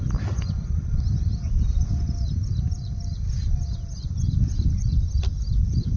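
Birds chirping over and over in quick, short, high notes, about three a second, with a lower short call repeating about once a second through the first half. A steady low rumble runs underneath.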